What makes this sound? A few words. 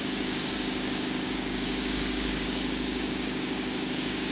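spray gun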